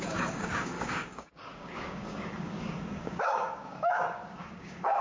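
A dog barking three times in the second half, a little under a second apart.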